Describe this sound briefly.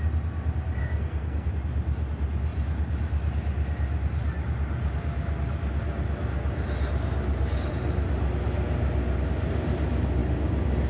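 Diesel-electric freight locomotives running as a multi-unit consist, a steady engine drone with a strong low rumble.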